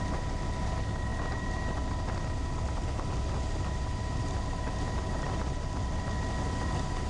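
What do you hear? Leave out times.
Helicopter in flight, heard from inside its doors-off cabin: a steady low rotor and engine rumble with a steady high whine on top, and wind rushing in through the open doors.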